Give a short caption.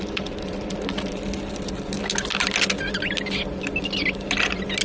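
Scattered small clicks and taps of wooden toy-kitchen panels and fittings being handled during assembly.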